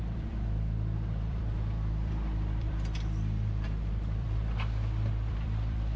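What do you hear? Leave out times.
Twin outboard motors running steadily under way at trolling speed, a constant low engine drone.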